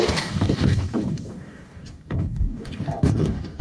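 Water splashing as a hooked catfish is netted at the side of an aluminium boat, then a few knocks and thumps on the aluminium hull, the loudest near the end.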